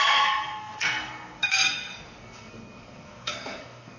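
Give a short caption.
A hammer strikes a wrench on the fan clutch nut to snug the clutch tight onto the water pump shaft.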